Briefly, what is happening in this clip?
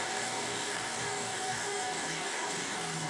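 Dayton 2x48-inch belt sander with a 1/2 hp capacitor-start motor running at speed.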